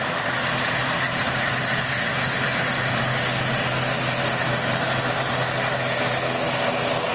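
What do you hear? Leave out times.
ATR 72-500's twin Pratt & Whitney Canada PW127 turboprop engines at taxi power, a steady propeller drone with a high whine as the aircraft taxis close by.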